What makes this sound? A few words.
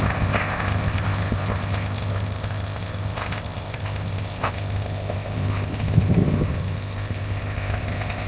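car engine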